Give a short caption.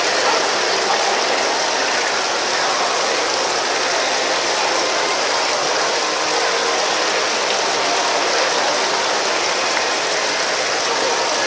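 Water from a rock-ledge fountain splashing steadily down its stone tiers into a pool.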